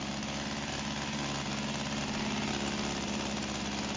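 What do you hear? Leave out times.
An O.S. Gemini 160 two-cylinder four-stroke model-airplane engine running on the ground while it is being tuned.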